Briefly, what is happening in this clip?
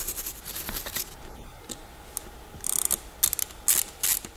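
A car starter motor being taken apart by hand: metal clicks and knocks as the parts are handled, a short scraping stretch.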